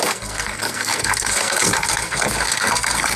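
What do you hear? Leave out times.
Wire-mesh crab trap being handled and shaken, its metal frame and netting rattling and scraping as live crabs inside clatter against it: a quick, irregular string of clicks and knocks.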